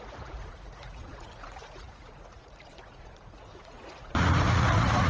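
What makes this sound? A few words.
outdoor ambience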